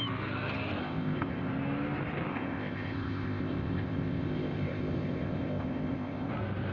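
Small motorcycle engine running steadily under way, its pitch climbing gradually through the middle, over a steady rush of noise.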